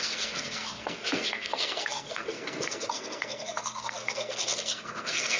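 A toothbrush scrubbing teeth with toothpaste: a continuous wet scratching with many small clicks, over a faint steady hum.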